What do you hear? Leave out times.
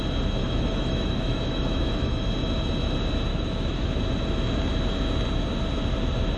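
Helicopter in flight heard from inside the cabin: a steady engine whine over a deep rotor drone.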